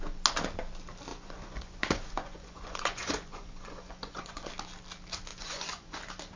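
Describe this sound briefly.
Trading-card packaging being unwrapped by hand: faint crinkling and tearing of plastic wrap, with scattered clicks and rustles as the box and packs are opened.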